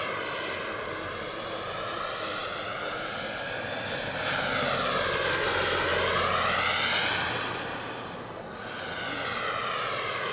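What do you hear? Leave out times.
Turbine engine and rotor of a large SA-315B Lama scale RC model helicopter in flight, with a steady high whine over the rotor noise.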